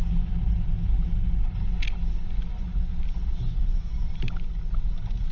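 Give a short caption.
Jeep Wrangler driving: a steady low rumble of engine and road noise, with a few short clicks over it.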